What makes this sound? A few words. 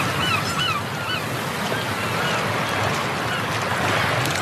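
birds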